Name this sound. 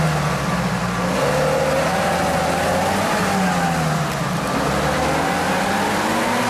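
engine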